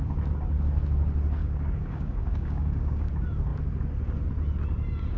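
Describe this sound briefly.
Steady low drone of a boat's engine, with wind on the microphone.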